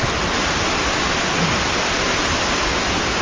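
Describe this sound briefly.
Steady, even rush of cascading water, with a couple of faint knocks.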